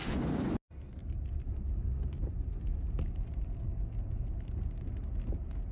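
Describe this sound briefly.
Heavy rain pouring down.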